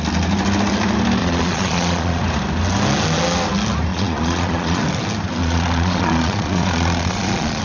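Several six-cylinder demolition derby cars' engines revving and running hard together, the pitch rising and falling as the drivers push and ram in the pit.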